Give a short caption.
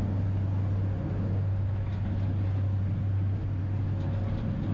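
Steady low hum of a narrow-gauge mountain train's diesel engine heard from the driver's cab, with faint clicks from the running gear.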